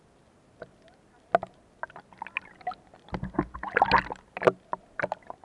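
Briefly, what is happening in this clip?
Underwater sound picked up by a camera held below the sea surface: scattered sharp clicks and knocks.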